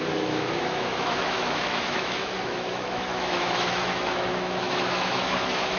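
Jet boat engine running hard, its pitch shifting as the throttle changes, over a steady rush of water from the jet.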